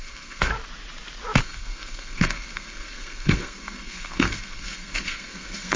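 Steel shovel blade struck down onto straw-strewn mud, six sharp chops at about one a second.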